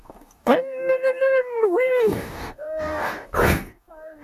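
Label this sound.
human voice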